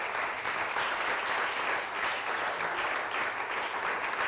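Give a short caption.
Audience applauding steadily in a lecture hall.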